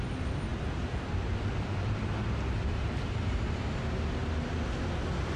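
Steady outdoor street noise: a rushing hiss over an unsteady low rumble, from wind on the camera microphone and city traffic.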